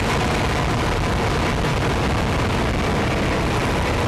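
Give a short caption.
ATV (quad) engine running steadily while riding a dirt road, heard from the quad carrying the camera, with wind and road noise.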